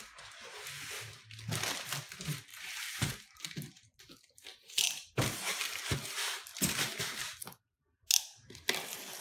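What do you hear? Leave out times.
Plastic wrap and packing tape being cut and torn off a cardboard shipping box, with crinkling, tearing and the creak and scrape of a polystyrene foam liner being pried apart.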